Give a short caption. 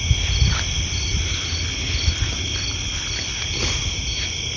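Night chorus of crickets and other insects: several steady, overlapping high trills.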